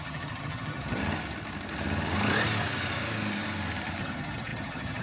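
Kawasaki Ninja 250 FI engine idling just after start-up with a rapid metallic "cek-cek-cek" rattle, a little louder for a moment about two seconds in. The mechanic traces the rattle to a failing cam chain tensioner (tensioner keteng).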